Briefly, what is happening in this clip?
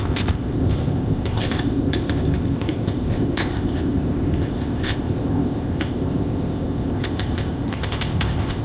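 Handling noise.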